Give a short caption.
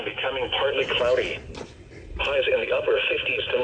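Weather radio broadcast: a voice reading a weather forecast in short phrases with brief pauses, sounding thin and narrow as through a small radio speaker.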